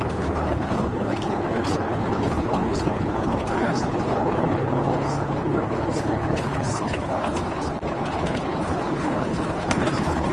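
Inside the passenger cabin of a moving 2011 Prevost X345 coach: its Volvo D13 inline-six diesel engine drones steadily under road and tyre noise, with scattered light clicks and rattles.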